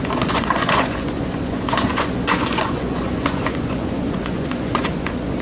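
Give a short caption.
Thin egg noodle nests being pulled apart by hand, the strands rustling and crackling lightly in irregular little clusters of ticks.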